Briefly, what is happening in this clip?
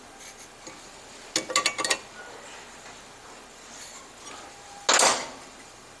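Light metallic clicks and clinks of a steel combination square and hand tools handled against steel angle bar clamped in a bench vise, in small groups.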